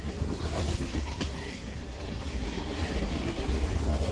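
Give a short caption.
Freight cars of a BNSF manifest train rolling past at a grade crossing.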